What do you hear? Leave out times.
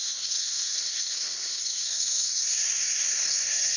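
Jeweler's soldering torch flame hissing steadily while it heats a ring seam to flow the solder.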